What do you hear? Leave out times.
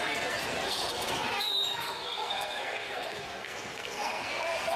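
Live basketball game sound on a hardwood gym court: the ball dribbling, sneakers squeaking in short high chirps, and players, coaches and spectators talking and calling out throughout.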